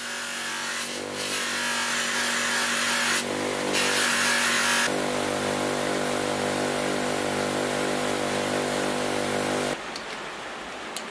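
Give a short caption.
Light clicks and handling noise from gloved hands working a small wire and cord.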